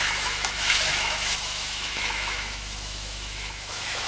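Shower spray running steadily, a hiss of water falling on skin and tiles that eases a little about three seconds in. A low electrical hum runs underneath.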